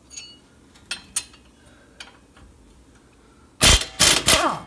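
Impact wrench hammering in several short bursts near the end, backing out the 18 mm pinch bolt that holds the lower ball joint in the steering knuckle; before that, only a few faint clicks.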